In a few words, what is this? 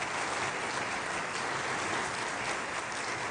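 audience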